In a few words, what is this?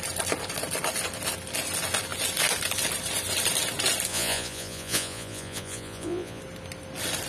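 bubble wrap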